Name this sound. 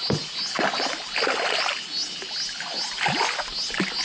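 fish splashing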